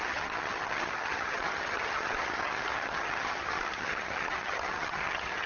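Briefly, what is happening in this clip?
Crowd applause.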